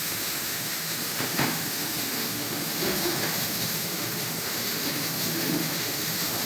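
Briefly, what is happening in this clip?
Steady hiss of frying in a large aluminium cooking pot, with a few knocks and clanks of a metal ladle against the pot.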